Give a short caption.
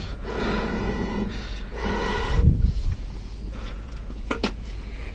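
Breathy, hooting blows into a length of green bamboo, several in a row with short breaks between them.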